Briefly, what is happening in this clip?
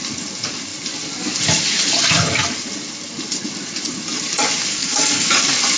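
Sliced onions frying in oil in a steel pot, sizzling, while a spatula stirs them and clicks and scrapes against the pot.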